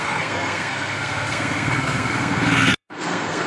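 A motor vehicle engine running as a steady low rumble that grows louder over about three seconds, then cuts off abruptly.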